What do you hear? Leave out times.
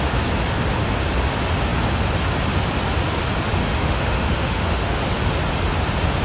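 Blue Earth River in flood, a torrent of whitewater pouring past the Rapidan Dam: a steady, heavy rush of water that does not let up.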